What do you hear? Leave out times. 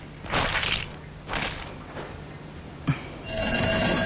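A few soft clattering knocks.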